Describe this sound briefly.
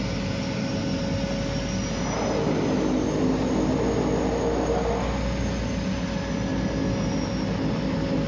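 Seaplane engine and propeller heard from inside the cabin as the aircraft runs on the water: a steady drone with a high whine that drifts up and down in pitch.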